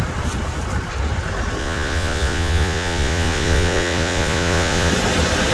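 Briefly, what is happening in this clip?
Wind buffeting a handheld phone's microphone, a heavy uneven rumble over faint outdoor street ambience.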